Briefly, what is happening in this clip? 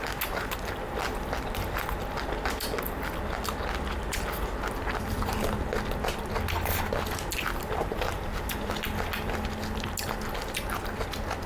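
Close-miked crunching and chewing of crisp chicken feet in Thai sauce: many short sharp crunches through the whole stretch.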